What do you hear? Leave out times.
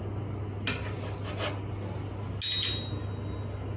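Steel knife and cake server scraping and tapping against a plate while a caramel custard is cut and a slice is lifted.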